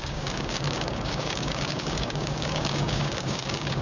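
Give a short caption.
Heavy rain and wind of a severe thunderstorm, with a dense patter of raindrops.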